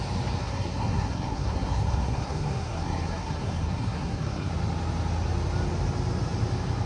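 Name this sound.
truck engine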